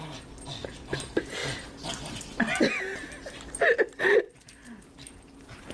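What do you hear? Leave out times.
A dog yelping and whining excitedly.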